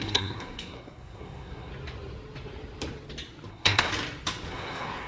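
Mirrored sliding closet doors being moved along their track, with scattered clicks and rattles and a louder clatter about four seconds in.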